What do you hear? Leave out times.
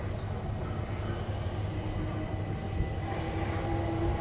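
Inside a Class 376 Electrostar electric multiple unit running at speed: a steady low rumble of the wheels on the track.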